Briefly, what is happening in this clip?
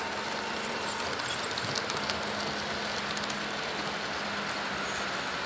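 HO-scale model train running along Märklin track, a steady rolling hiss and whir.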